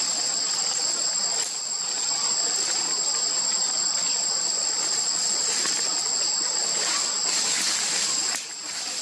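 Steady, high-pitched chorus of forest insects: a continuous buzz with a thin, higher whine held above it. A few faint short clicks come through, one a little under two seconds in and one near the end.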